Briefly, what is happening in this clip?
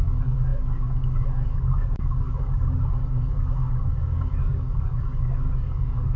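Mariner 20 hp outboard motor pushing a small cruiser along at a steady speed.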